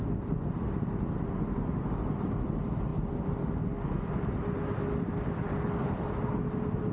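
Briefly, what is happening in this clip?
Begode Master electric unicycle riding along: its hub motor gives a steady whine that drifts slightly up and down in pitch with speed, under constant wind buffeting on the microphone.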